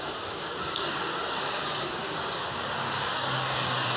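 Steady, even background hiss with a single sharp click about a second in.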